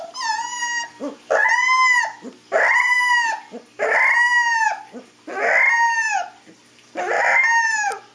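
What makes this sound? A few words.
dog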